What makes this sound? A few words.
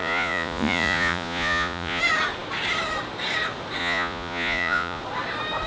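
chicken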